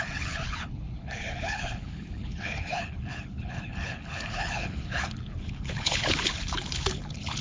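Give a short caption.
Spinning reel cranked in spurts, a raspy whirring, while a hooked largemouth bass is played toward the boat, with the angler's mouth breathing close to the head-mounted mic.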